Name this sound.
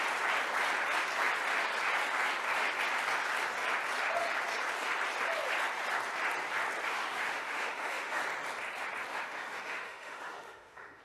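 applause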